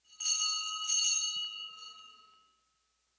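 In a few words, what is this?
bell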